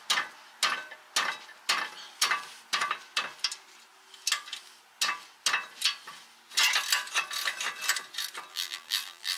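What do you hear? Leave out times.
Socket ratchet clicking as the lower 15 mm bolt of a rear brake caliper support bracket is wound out.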